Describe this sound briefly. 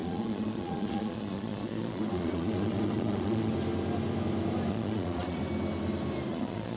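Mercedes-Benz OM457hLA six-cylinder turbodiesel of a stationary articulated Conecto G bus idling steadily.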